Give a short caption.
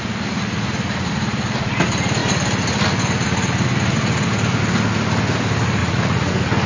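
An engine running with a fast, even pulsing beat, growing steadily louder.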